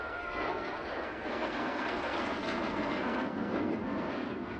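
Jet roar from the twin turbofans of an Alenia Aermacchi M-346 jet trainer, swelling to its loudest past the middle and easing off near the end.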